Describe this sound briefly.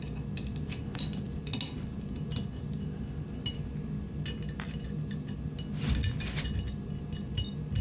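Light metallic clicks and clinks of a steel punch pressing the firing pin down into the rear of a Colt 1911 slide, scattered and irregular.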